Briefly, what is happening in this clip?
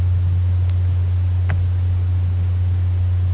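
A steady low electrical hum from the recording setup, with a few faint scattered clicks.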